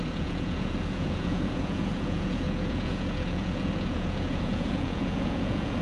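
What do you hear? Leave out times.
Diesel truck heavily loaded with acacia wood, its engine running steadily under load as it climbs a steep dirt track.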